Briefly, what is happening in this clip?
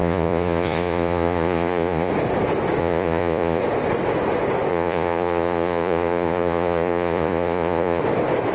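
Chicago 'L' rapid-transit train running on the steel elevated structure overhead.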